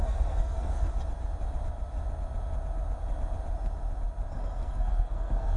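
Diesel locomotive running as it approaches slowly, a deep rumble with a steady drone above it.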